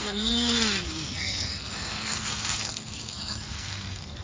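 Rustling of dead leaves and brush as someone moves over the ground gathering leaves. A short wordless voice sound, rising then falling, comes just after the start, and a brief falling vocal sound comes at the end.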